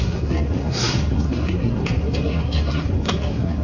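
Wet eating sounds of a seafood boil in butter sauce: chewing and smacking, heard as a string of short, irregular clicks over a low steady hum.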